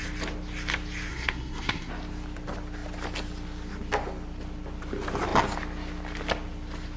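Sheets of photocopied paper being handled and sorted, giving several short rustles and taps, over a steady low electrical hum.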